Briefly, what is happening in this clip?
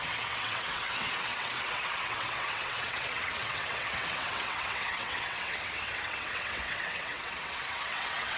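Katsumi Diamond Series C59 HO-scale model steam locomotive running around a loop of track: a steady mechanical whir of its motor and gearing with the wheels rattling on the rails.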